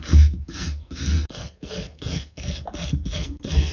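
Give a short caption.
Small wire brush scrubbing loose rust off a steel cleaver blade.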